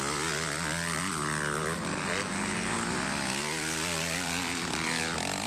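Several motocross bikes racing past close by, their engines revving up and down as they ride the track.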